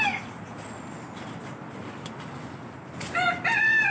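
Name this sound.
rooster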